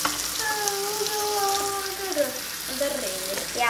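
Chicken slices sizzling in hot butter in a frying pan, a steady crackle, while they are turned with a utensil. Over it a voice holds a long level note through the middle, sliding lower near the end.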